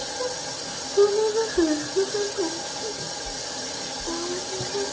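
Bathroom faucet running steadily into the sink while a face is rinsed under it, with a few short wordless bits of a girl's voice over the water.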